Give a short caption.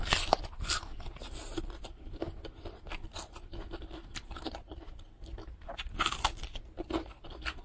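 Close chewing and crunching of food.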